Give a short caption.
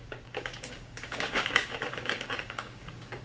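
Plastic treat bags crinkling and rustling as they are handled, in a quick irregular run of sharp crackles.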